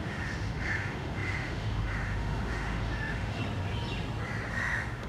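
A crow cawing in a string of short, repeated caws, about two a second, the loudest near the end, over a low steady background rumble.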